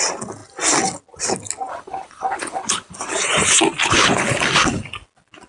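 Close-up eating sounds of a person chewing mouthfuls of rice and fatty pork cooked with pig blood, eaten by hand. The chewing comes in short spells, loudest and most continuous from about three to five seconds in.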